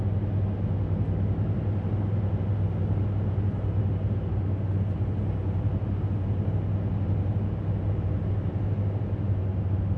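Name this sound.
truck engine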